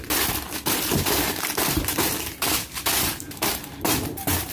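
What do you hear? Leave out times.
Plastic snack packs and sachet strips crinkling and rustling, with light knocks against a cardboard box, in irregular bursts as groceries are packed back into it.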